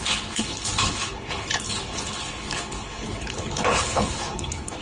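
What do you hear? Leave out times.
A hand squishing and rubbing raw chicken breasts in a thick spice marinade in a bowl: soft wet squelches and small clicks.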